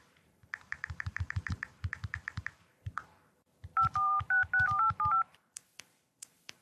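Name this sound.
keypad tones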